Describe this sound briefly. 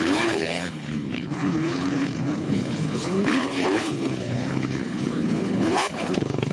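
Motocross dirt bike engine revving up and down as it is ridden, its pitch rising and falling again and again with the throttle.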